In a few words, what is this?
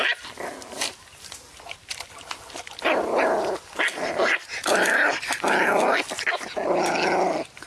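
puppy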